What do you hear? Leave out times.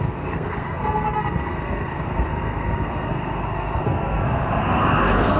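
Steady running of a road vehicle's engine with tyre and road noise while travelling along.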